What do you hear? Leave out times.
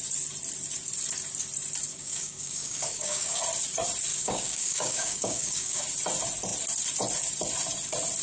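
Sheep's tail fat sizzling as it renders in a hot pan on a gas burner, stirred with a wooden spoon that knocks and scrapes against the pan.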